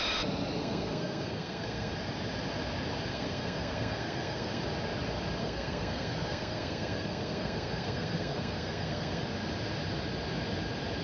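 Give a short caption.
F-35 Lightning II fighter's jet engine running: a loud steady rush with several high whining tones.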